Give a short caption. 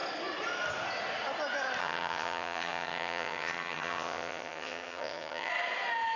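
A basketball bouncing on a hardwood gym floor amid voices and shouts from players and spectators, echoing in a large gymnasium.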